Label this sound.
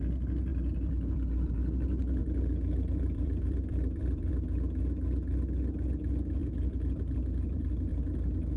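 car exhaust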